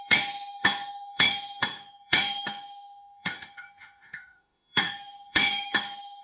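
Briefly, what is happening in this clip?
Hammer striking a steel bearing driver to knock a pilot bearing into the centre of a lightweight flywheel.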